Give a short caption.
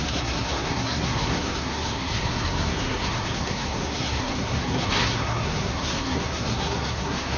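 Hand wet-sanding of a car's painted bumper: a sanding pad rubbing back and forth over the wet paint, a steady rubbing that is the first sanding stage on a damaged spot before filler and paint.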